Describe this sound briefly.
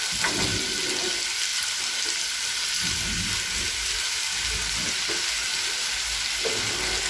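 Sliced onions and bell peppers sizzling in hot oil in a frying pan, stirred with a wooden spatula.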